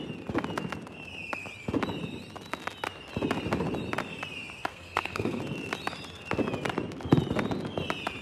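Fireworks going off: many sharp bangs and crackling pops in quick succession. Short whistles falling in pitch recur about once a second.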